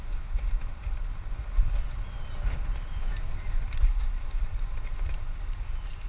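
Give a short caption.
A road bike rolling along a paved path, with wind rumbling on the microphone.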